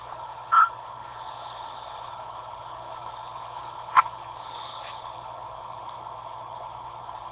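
Steady low hum and hiss of a recorded phone line during a pause in the call. There is a brief faint vocal sound about half a second in and a single sharp click about three and a half seconds in.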